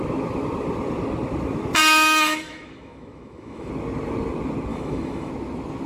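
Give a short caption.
Class 060-DA diesel-electric locomotive running at a steady rumble.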